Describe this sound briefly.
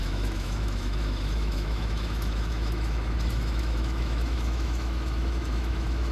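A bus engine is heard from inside the cab while driving, with a steady low rumble and frequent rattles and clicks from the vehicle.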